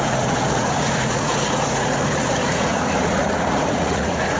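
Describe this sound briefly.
Helicopter's main rotor and turbine running at hover close to the ground, a steady, loud beat and whine.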